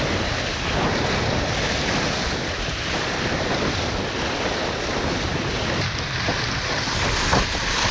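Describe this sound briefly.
Strong wind buffeting the camera microphone over the continuous rush and splash of water against a windsurf board moving fast through choppy water, steady with small surges.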